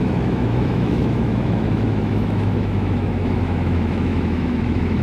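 BMW R1250 GS Adventure's boxer-twin engine running steadily under way through a bend, with the rush of wind and road noise over it.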